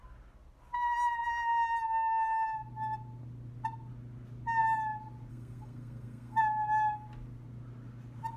Homemade paper whistle
I literally blew on a regular sheet of paper to produce a whistle sound
home-made, homemade, instrument, whistle